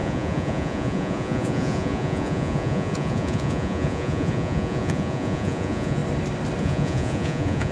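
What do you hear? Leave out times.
Steady cabin noise inside an Airbus A321 airliner with its engines running.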